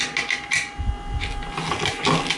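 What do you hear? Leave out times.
Small clicks, taps and scrapes of a USB duplex outlet being handled while hot wires are fed into its back-wire holes and its terminal screw is worked with a screwdriver.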